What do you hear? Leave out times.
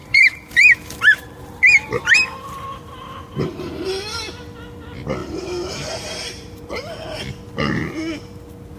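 Black pigs grunting.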